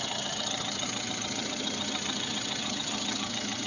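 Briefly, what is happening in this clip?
Renault petrol engine, of the kind fitted to the Super 5, R9, R11 and R19, idling steadily.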